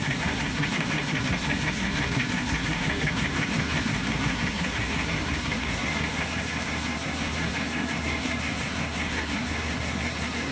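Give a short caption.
Sisma laser machine's cabinet unit running: a loud, steady mechanical hum with a fast, even pulsing.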